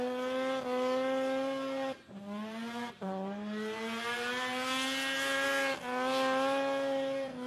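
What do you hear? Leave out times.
Car engine revving hard through a burnout, its pitch climbing and dropping again and again as the throttle is worked, with the hiss of spinning tyres underneath.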